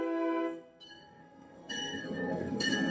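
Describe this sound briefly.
Great Northern EMD F7 diesel locomotive approaching.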